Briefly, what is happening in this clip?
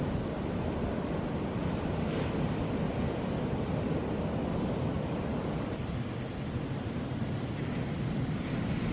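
Surf breaking and washing up the beach in a heavy onshore swell, with wind buffeting the microphone.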